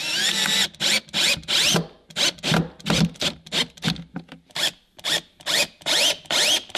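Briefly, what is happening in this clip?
Cordless drill driving screws into the wooden boxes of an old beehive.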